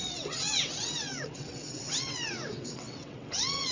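Small kittens meowing repeatedly: about five high-pitched meows, each rising and then falling in pitch, with two overlapping about half a second in.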